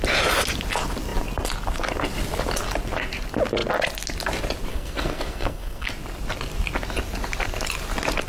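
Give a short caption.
A person biting into and chewing crusty baked pastries close to a clip-on microphone: irregular sharp crunches with chewing in between.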